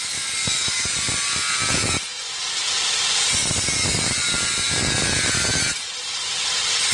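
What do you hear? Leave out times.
Angle grinder fitted with a 125 mm, 0.8 mm thin type 42 cut-off wheel, cutting through metal.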